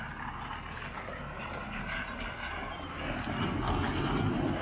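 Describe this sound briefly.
Tanker truck engine running as the truck approaches on a dirt road.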